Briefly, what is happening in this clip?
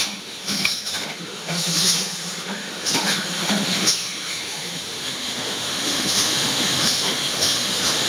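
High-speed automatic cling film rewinding machine running: a steady hissing mechanical whir with frequent clicks and knocks through it.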